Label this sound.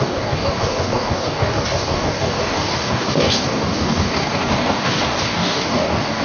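boat engine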